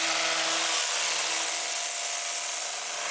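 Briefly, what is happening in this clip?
Cart-mounted industrial electric pressure washer running, its motor and pump giving a steady hum under the loud hiss of the high-pressure water jet blasting marine growth off a fibreglass boat hull.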